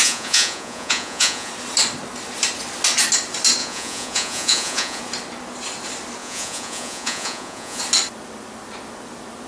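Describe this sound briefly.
Irregular light clicks and taps from a rod-type kimono hanger being handled as it is threaded through a kimono's sleeves and hung up.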